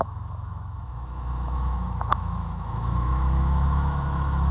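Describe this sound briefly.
A car driving.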